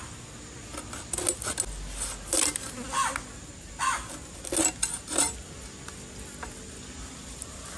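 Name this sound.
knife scaling fish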